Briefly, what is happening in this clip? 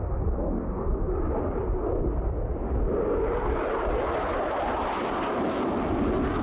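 An F-16 fighter jet's engine heard from the ground during a display flight: a continuous loud rushing jet roar.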